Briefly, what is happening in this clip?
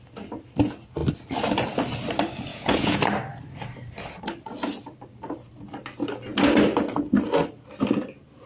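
Cardboard box and packaging being handled and pulled apart: irregular rubbing, scraping and sliding noises with a few sharp knocks.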